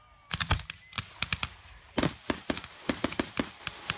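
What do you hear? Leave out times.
Fireworks display.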